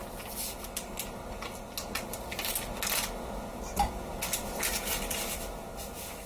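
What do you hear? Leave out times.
Paper wrapper of a softened stick of butter crinkling and rustling in irregular bursts as it is peeled off.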